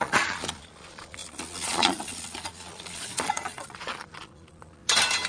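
Small pieces of scrap metal being handled in a curbside junk pile: a series of separate clanks and clinks, with a denser clatter near the end.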